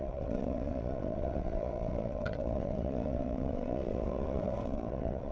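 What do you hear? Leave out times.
Sherco 300 SE-R two-stroke enduro motorcycle engine running under load, heard close up from a camera mounted on the bike, its revs rising and falling with the throttle.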